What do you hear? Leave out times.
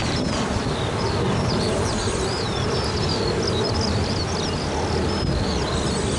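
Boeing 777-300ER's GE90 jet engines making a low rumble as the airliner rolls out along the runway after touchdown.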